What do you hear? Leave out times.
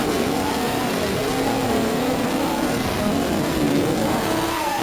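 Micro FPV quadcopter's motors whining in flight, the pitch constantly rising and falling with throttle.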